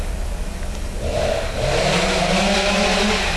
Krusvari, Chorwacja - forest works at a waterfall site
recorded at one of the waterfalls on the seven waterfalls trail near Buzet. chainsaw and lumberjack conversations (roland r-07)
Istarska županija, Hrvatska, 7 September 2021